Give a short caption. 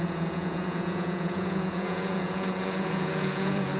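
Electric motors and propellers of a camera-carrying model aircraft, heard from on board.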